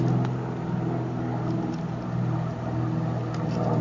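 An engine or motor running steadily, a low hum that wavers slightly in pitch, with a few faint clicks.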